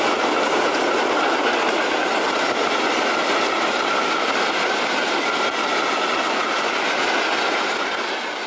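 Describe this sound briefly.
Freight train rolling past on the rails: a steady, loud rush of wheels on track.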